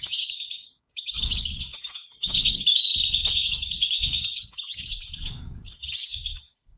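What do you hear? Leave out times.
A mixed flock of European goldfinches twittering, the 'batbata' call: rapid, overlapping high chirps.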